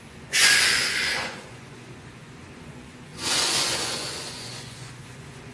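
A man's audible breathing while he holds a bodyweight windmill stretch: two breaths, the first starting sharply about half a second in, the second swelling and fading about three seconds in.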